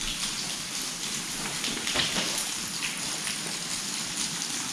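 Footsteps crunching irregularly on gravel track ballast, over a steady hiss.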